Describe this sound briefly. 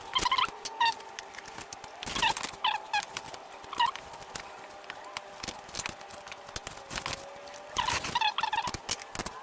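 Sped-up time-lapse sound of a 26cc two-stroke trimmer engine being taken apart by hand: a quick, irregular run of clicks, knocks and rattles from a ratchet spanner and the plastic housing, with short squeaky chirps among them. A faint steady hum runs underneath.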